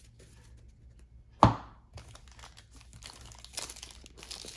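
A single sharp knock about one and a half seconds in, then a trading-card pack wrapper being torn open and crinkled, the rustling growing busier toward the end.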